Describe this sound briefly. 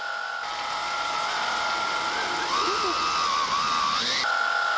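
Electric motors driving 3D-printed gear pumps, running with a steady high-pitched whine as they pump water.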